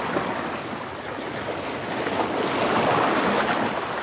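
Sea noise aboard a sailboat under way at sea: water washing past the hull, with no steady tone, swelling once about three seconds in.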